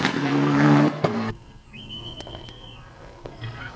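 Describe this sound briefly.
Rally cars, among them a Mitsubishi Lancer, running flat out on a gravel stage. Each engine climbs in pitch through the gears and drops at each shift.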